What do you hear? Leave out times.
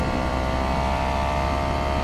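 Yamaha MT-03 motorcycle with an aftermarket full exhaust, ridden hard: engine note climbs and drops repeatedly as the throttle is worked and gears change on a winding road.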